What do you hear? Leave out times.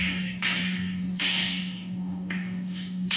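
Chalk writing on a blackboard: about six sharp tapping strokes, each trailing off into a short scratch, over a steady low hum.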